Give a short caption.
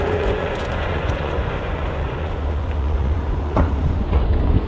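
Motor scooter engine accelerating.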